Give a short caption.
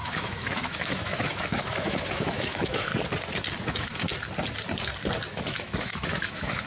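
Footsteps of a group of runners in a race: many quick, irregular shoe strikes overlapping.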